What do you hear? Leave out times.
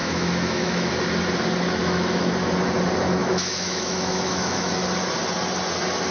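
GWR Class 165 Networker Turbo diesel multiple unit pulling out and passing close by, its underfloor diesel engines running steadily under power.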